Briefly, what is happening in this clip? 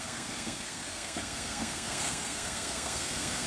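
Beyer Peacock 2-4-0 tank steam locomotive moving slowly past close by.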